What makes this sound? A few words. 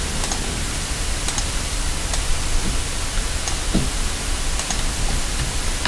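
computer mouse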